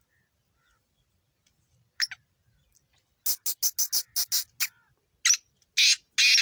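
Black francolin calling: one short note, then a quick run of about eight dry, clicking notes, then four louder, longer, harsh grating notes near the end.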